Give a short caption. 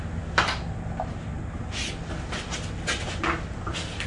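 Scattered light knocks and clicks, about a dozen spread unevenly, of a carbon fiber side skirt extension and sheet metal screws being handled and fitted against the car, over a faint steady low hum.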